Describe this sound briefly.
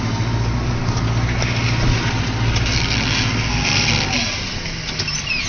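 SAME Silver 90 tractor's diesel engine running steadily under load while it pushes snow with a front plough blade, heard from inside the cab, with a wavering whine above the engine note.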